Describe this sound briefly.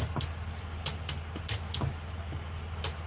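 About a dozen sharp clicks, mostly in close pairs at irregular intervals, over a steady low hum.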